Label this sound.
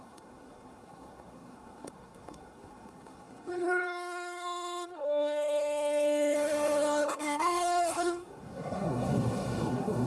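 freight train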